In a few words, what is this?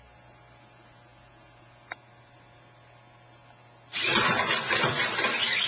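robot dog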